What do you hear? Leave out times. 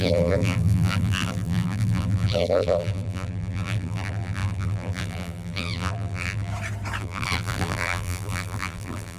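Dogs playing at a water tub, giving a few short barks and high, whining yips.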